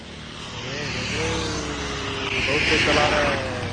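Road traffic passing close by: the noise swells as a vehicle approaches and goes by loudest about three seconds in, and its drawn-out engine note slides slowly down in pitch as it passes.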